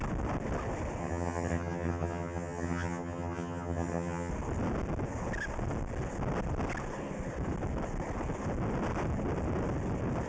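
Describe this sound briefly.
Wind buffeting the microphone of a skater-mounted action camera, mixed with the rumble of inline skate wheels rolling on asphalt. It is loud and steady throughout.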